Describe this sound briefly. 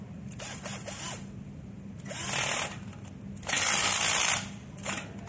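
Small electric screwdriver driving a screw into a metal clamp plate in four short runs. The runs are hissy motor-and-gear noise.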